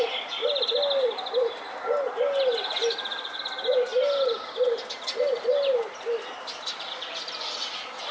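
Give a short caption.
Several wild birds singing.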